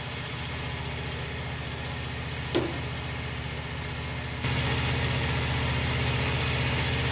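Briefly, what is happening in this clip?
Small gasoline engine of a Frontier OS35 portable band sawmill running hard while the band blade cuts through a cedar log.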